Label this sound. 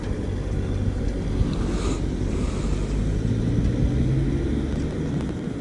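motorcycle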